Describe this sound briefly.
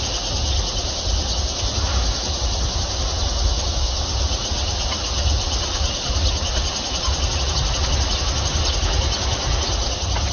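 Steady chorus of insects chirring in a garden, over a continuous low rumble.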